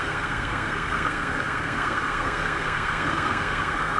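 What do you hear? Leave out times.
Harley-Davidson Superlow's air-cooled V-twin engine running steadily while riding, under a constant rush of wind and road noise.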